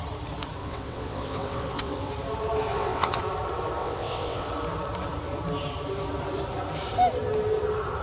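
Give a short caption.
Insects droning steadily in a high, even chorus.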